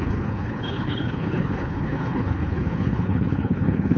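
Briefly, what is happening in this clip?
Bajaj Dominar 400's single-cylinder engine running as the motorcycle rides through city traffic.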